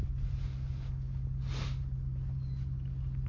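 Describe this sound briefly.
Wind buffeting the microphone: a steady low rumble over a constant low hum, with no clear event standing out.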